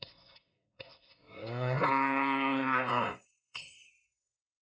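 A cow mooing once: a single long, low moo of about two seconds, held at a steady pitch. Two short scratchy noises come before it, and a brief clink follows it.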